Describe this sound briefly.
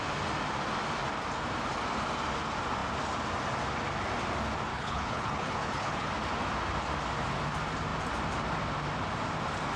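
Steady background roar of road traffic, even and unbroken.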